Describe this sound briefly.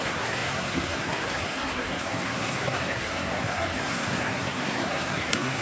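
Steak sizzling steadily on a fire-heated river stone, with a few sharp pops from the meat and fire.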